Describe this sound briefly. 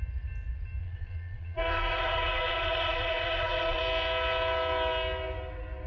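Locomotive air horn sounding one long blast.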